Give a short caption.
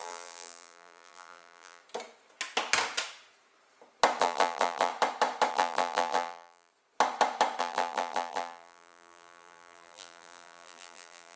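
Immersion blender running in a steel jug, blending a creamy dressing.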